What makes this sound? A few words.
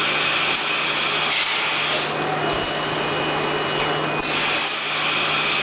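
screen printing machine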